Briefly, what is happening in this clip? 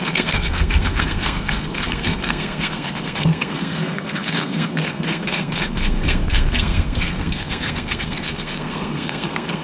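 A small stiff brush scrubbing the paint-stripped metal body of a 1:64 die-cast Chevrolet Silverado toy truck in rapid strokes, brushing away paint softened by a thinner bath.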